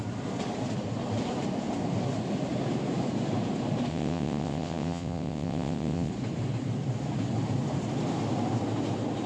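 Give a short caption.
Passenger train running along the line, its carriage wheels clattering over the rail joints, with a steady low drone from the M6 diesel locomotive hauling it, heard through an open carriage door or window.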